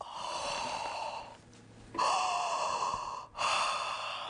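A woman's loud, breathy gasps of delight: three long breaths of about a second each, the second beginning with a brief voiced sound.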